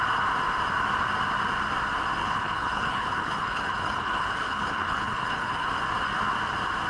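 Receiver audio from a homebrew single-sideband receiver tuned between stations: a steady hiss, with a faint steady high tone above it.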